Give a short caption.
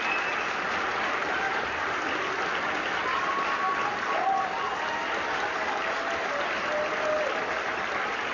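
Audience applauding: dense, steady clapping throughout.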